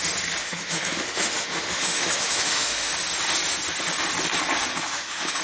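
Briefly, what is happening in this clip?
Hands rummaging through a box full of foam packing peanuts: a steady, dense rustling and crackling of the foam pieces rubbing and shifting against one another.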